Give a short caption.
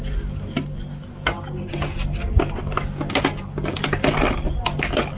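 Irregular light clicks and knocks of hard plastic as the canopy of an FT009 RC speedboat is unclipped, lifted off and set down, and the hull's hatch rim is handled. A faint steady low hum runs underneath.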